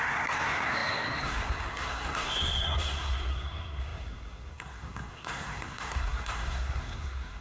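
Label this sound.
table tennis ball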